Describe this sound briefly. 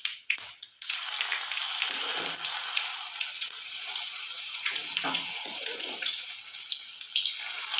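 Hot oil tempering of mustard seeds, green chilli, shallots and dried red chillies hitting a curry and sizzling loudly.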